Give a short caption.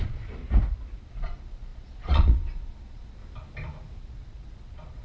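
Clunks and knocks as a portable bandsaw is handled and set down on a steel helmet rack clamped in a jaw horse.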